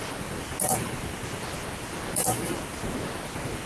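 Two short computer mouse clicks about a second and a half apart, over faint room tone.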